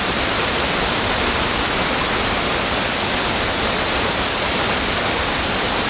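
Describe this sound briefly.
Steady rush of creek water running fast over a shallow, rocky riffle.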